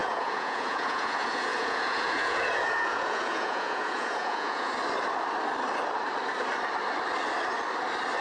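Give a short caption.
Freight train cars rolling steadily past, their wheels clattering over the rails, with faint wheel squeal at times.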